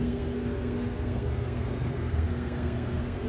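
A steady droning hum with an even hiss underneath, holding one level throughout.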